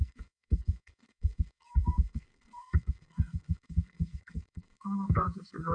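Computer keyboard being typed on, heard through the microphone as a rapid, irregular run of dull low thuds. A voice begins briefly near the end.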